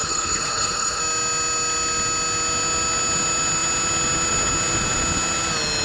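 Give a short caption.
Electric motor and APC 6x4E propeller of an RC FPV wing whining steadily, with wind rush on the onboard camera.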